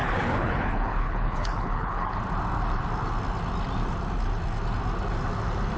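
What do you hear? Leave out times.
Wind buffeting a GoPro 9's microphone on a road bike at speed, a steady loud rumble and hiss with tyre noise on asphalt.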